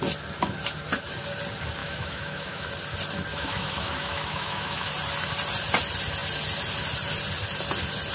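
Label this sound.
boiling liquid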